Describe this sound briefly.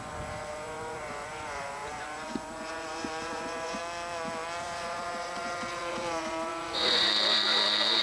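Small model aircraft engine buzzing in flight, its pitch wavering as the plane manoeuvres.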